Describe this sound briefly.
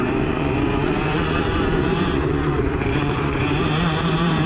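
Racing kart engine at full race pace, loud and continuous. Its pitch climbs in long rising sweeps several times under acceleration and falls back between them as the driver lifts and brakes.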